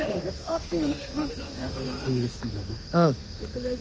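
Steady, high-pitched chirring of insects, with faint voices talking in the background and a man saying "oh" near the end.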